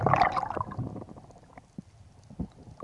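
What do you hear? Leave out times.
Underwater sound picked up through a diving camera.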